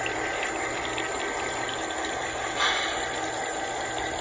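Insects chirring steadily at a high pitch, over a low hum that comes and goes in stretches of about a second. A brief louder sound comes about three seconds in.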